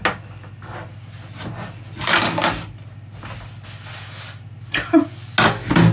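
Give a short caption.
Clatter of a metal baking tray being handled on a kitchen worktop.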